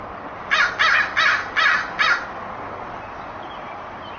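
American crow cawing: five harsh caws in quick succession, starting about half a second in.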